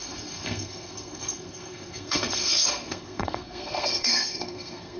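A metal spatula scrapes and clinks against a tawa as a cooked omelette is lifted off it. There are a few scraping passes and sharp clicks, the loudest a little past the middle.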